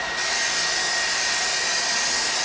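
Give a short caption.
Electric blower fan running steadily.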